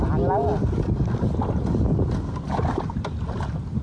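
Small Honda step-through motorcycle engine running steadily at a low rumble.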